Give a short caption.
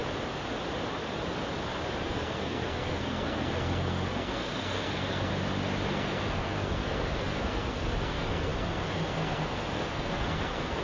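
Steady loud rushing noise.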